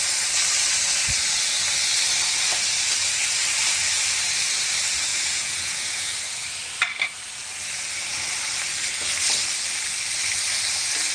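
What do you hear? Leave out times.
Onion and tomato frying in hot mustard oil in a pan, sizzling steadily, stirred now and then with a spoon.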